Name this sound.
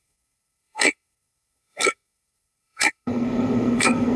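clock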